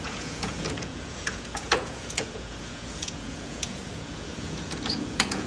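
Scattered light clicks as pliers pull the spade connectors off the terminals of a central air conditioner's 45/5 dual run capacitor, with one sharper click about one and a half seconds in.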